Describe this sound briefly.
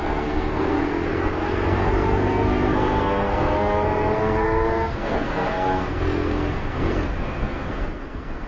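Yamaha RX 135's single-cylinder two-stroke engine pulling hard.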